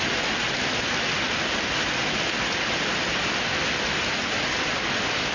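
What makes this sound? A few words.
rain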